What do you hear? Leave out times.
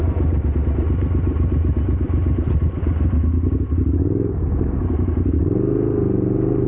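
Motorcycle engine running while riding.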